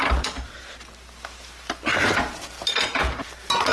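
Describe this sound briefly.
Metal clinking and rattling from hand work on a Bobcat 825 skid steer's hydraulic cylinder held in a vise, as its packing nut is loosened and worked off the rod.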